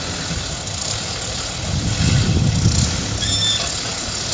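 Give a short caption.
Nissan Patrol Y60's TD42 4.2-litre straight-six diesel working hard as the truck climbs a steep slope.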